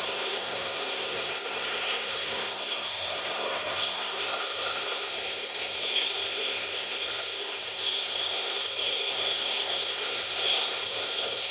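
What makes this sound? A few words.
rubbing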